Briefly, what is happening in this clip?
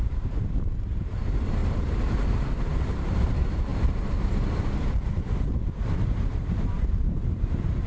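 Strong storm wind blowing across the microphone: a loud, steady rumble with no breaks.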